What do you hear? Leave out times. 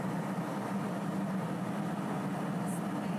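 Steady drone of an airliner in flight heard inside the cabin: engine and airflow noise with a strong low hum.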